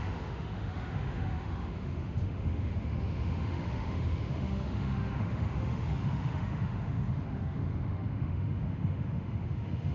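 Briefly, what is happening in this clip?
A Siemens Combino tram runs past with a steady electric hum and rolling noise.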